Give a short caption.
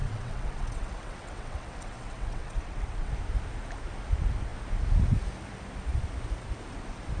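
Wind buffeting the camera microphone, a low rumble that swells and falls in gusts.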